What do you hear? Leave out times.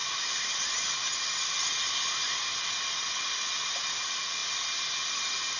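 Steady high-pitched hiss with almost no low end.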